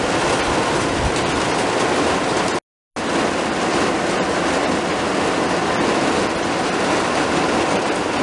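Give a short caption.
Heavy rain pouring down in a loud, steady hiss.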